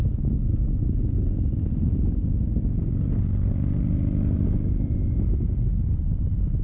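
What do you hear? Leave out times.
1985 Harley-Davidson FXRT motorcycle's 1340 Evolution V-twin running at road speed, heard from the saddle under a loud, steady low rumble of wind on the microphone.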